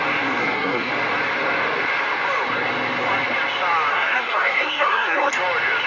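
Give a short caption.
A Galaxy CB base radio's speaker carrying a weak received signal.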